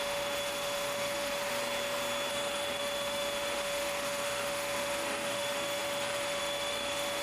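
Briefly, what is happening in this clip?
Toshiba VC-PB9 canister vacuum cleaner running steadily as its nozzle sucks up cut hair from a hard floor.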